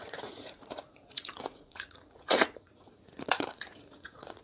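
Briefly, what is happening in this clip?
Two people eating cooked river snails from the shell: an irregular run of short, sharp sucking slurps and clicks as the snail meat is sucked out.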